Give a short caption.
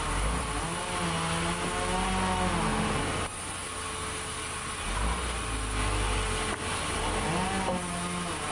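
Large vertical band saw cutting through timber, the blade's pitch wavering up and down as it works through the wood in several separate passes, over the steady running hum of the saw.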